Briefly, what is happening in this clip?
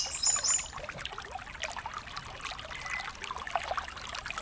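Outdoor ambience.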